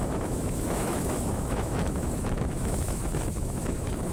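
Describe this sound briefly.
Strong wind buffeting the microphone on a fast-moving inflatable boat, over water rushing and splashing past the hull. Steady and loud throughout.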